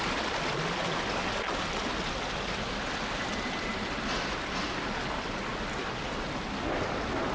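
Steady rushing of water flowing down a narrow concrete drainage channel, with one sharp click nearly two seconds in.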